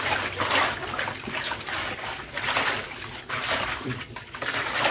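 Water sloshing and splashing in a stainless steel basin as a hand swirls it to whip hair shampoo into a lather, swelling and fading in repeated surges about once a second.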